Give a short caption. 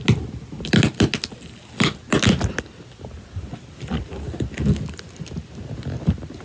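Hands working at a plastic-wrapped cardboard box.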